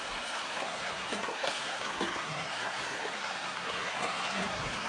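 Creek water running steadily past a log jam, with a few faint clicks.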